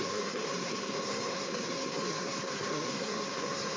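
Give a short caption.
Cleaver Brooks FLEX boiler burner running through pilot ignition to main flame. Its combustion air fan makes a steady, unbroken whir with a whine over it.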